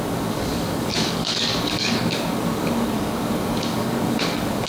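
Small sharp plastic clicks as the Xolo Q600's snap-on back cover is pressed into place: a quick cluster about a second in, then a few single clicks near the end.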